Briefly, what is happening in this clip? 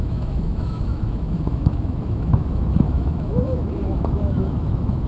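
Players' voices calling out at a distance across a basketball court over a steady low rumble.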